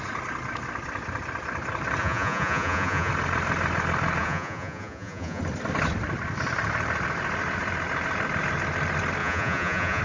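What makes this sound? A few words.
truck engine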